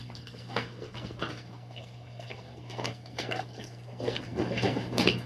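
Dogs crowding and sniffing at close range: scattered soft clicks and scuffles, busier and louder in the second half, over a steady low hum.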